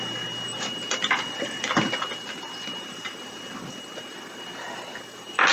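Mostly near silence with a few faint ticks from an oracle card deck being handled, then one brief, sharper card noise near the end as a card is drawn and held up.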